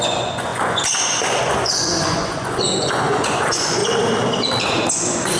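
Table tennis ball clicking off rackets and the table, a string of sharp hits every half second or so, each with a brief high ring.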